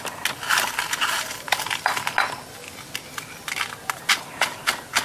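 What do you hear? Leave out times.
Stone pestle pounding chili paste in a stone mortar.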